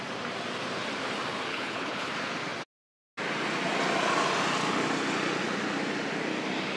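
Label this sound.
ambient noise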